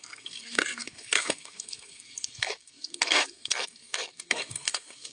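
Metal ladle clinking and scraping against a plate and a metal wok as garlic is pushed into hot cooking oil, with a short burst of sizzling about three seconds in.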